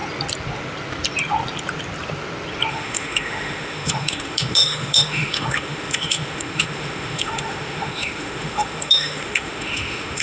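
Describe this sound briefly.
Metal fork and spoon clinking and scraping on a plate, with soft chewing and mouth sounds, in scattered sharp clicks.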